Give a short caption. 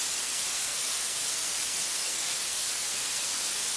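Loud, steady static hiss, even and unbroken, strongest in the treble, with no other sound heard through it.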